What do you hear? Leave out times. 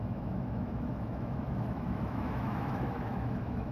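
Steady engine and road noise of a vehicle driving along a highway, heard from inside the vehicle.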